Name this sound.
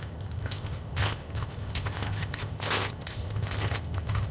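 plastic bag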